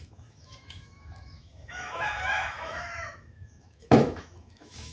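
A rooster crows once, a wavering call lasting a little over a second, about two seconds in. Faint clicks of spoon and dishes, and a sharp knock on the wooden table about four seconds in, louder than the crow.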